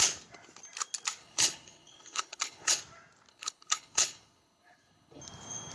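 A quick, uneven series of about a dozen sharp clicks and snaps, followed by a lull of about a second near the end.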